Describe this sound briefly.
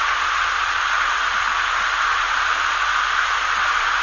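Small waterfall and stream cascading over rock ledges: a steady rush of water.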